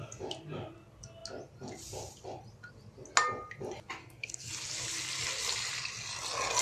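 Tap water pouring into a steel bowl of rolled oats to wash them, starting about four and a half seconds in and easing off just before the end. Shortly before the water starts there is a single sharp, ringing metal clink.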